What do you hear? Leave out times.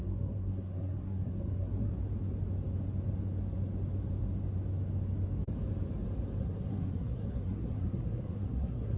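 Cabin noise of a small propeller plane in flight: a loud, steady engine and airflow drone with a low hum.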